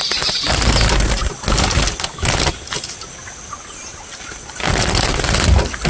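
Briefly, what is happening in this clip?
Curiós (chestnut-bellied seed finches) fluttering and scrambling inside a wire trap cage.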